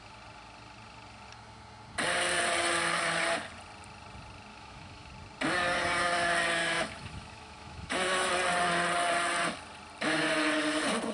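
Radio-controlled speedboat's motor opened up in four short bursts of about a second and a half each, a steady whine with a hiss, dropping away between bursts.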